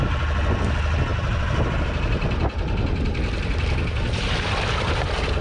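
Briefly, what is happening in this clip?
Fishing boat's engine running steadily.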